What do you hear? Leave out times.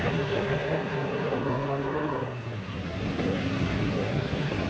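Off-road 4x4 engine running under load as a red Nissan Patrol climbs a rutted, rocky dirt slope.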